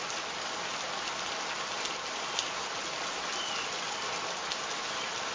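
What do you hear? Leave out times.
Steady rain falling on a house roof and gutter, with scattered sharp drop hits.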